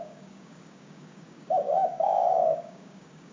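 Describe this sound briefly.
Spotted dove cooing.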